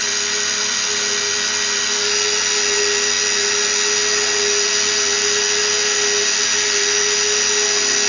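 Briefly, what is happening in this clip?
Benchtop milling machine running steadily with a small 3 mm end mill cutting a groove in a metal plate, the cutter taking about 3 mm per pass.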